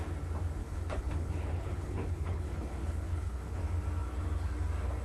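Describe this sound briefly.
ASEA traction elevator car travelling up the shaft: a steady low rumble of the moving car, with a few clicks and knocks on top.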